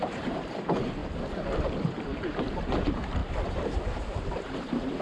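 Wind buffeting the microphone aboard a small boat on choppy sea, with the rush of water around the hull.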